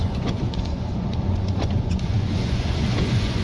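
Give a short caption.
Inside a moving car on a wet road.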